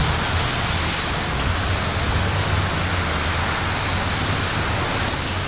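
Steady, unchanging hiss with a faint low hum underneath.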